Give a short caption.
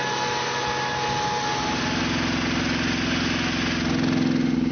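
Steady running noise of aircraft machinery on the flight line: a hiss with several steady whining tones.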